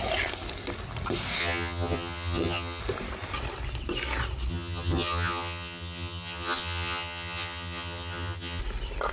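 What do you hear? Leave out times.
Blue crabs and sliced vegetables sizzling in a steel wok while a metal spatula stirs them, with frequent scrapes and clinks of the spatula against the pan.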